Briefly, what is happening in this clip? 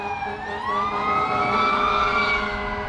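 Sirens of two fire trucks, a rescue pumper and a ladder truck, sounding together as they pass, with overlapping wails and fast yelps. Steady low horn tones come and go, and diesel engine rumble swells as a truck goes by.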